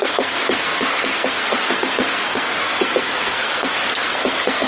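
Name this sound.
woodpecker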